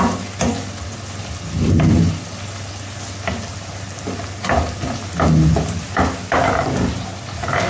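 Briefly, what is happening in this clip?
A wooden spoon stirring frying onions with tomato paste and paprika in a stainless steel pan. It knocks and scrapes against the pan in quick, irregular strokes over the sizzle of the frying.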